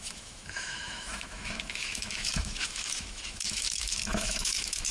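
Metal climbing gear, carabiners and cams on the rack, clinking and jingling as the climber moves on the rock. It comes as a run of quick clinks, loudest from about three and a half seconds in.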